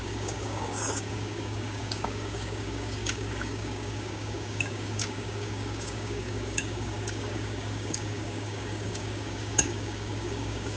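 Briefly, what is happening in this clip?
Chewing food close to the microphone, with scattered light clicks of a metal fork against a plate, over a steady low hum.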